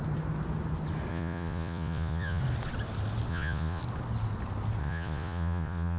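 Spinning reel being cranked to retrieve the line, giving a steady low gear whir that drops in pitch a couple of times as the cranking slows. A steady high insect whine and a few faint bird chirps sit behind it.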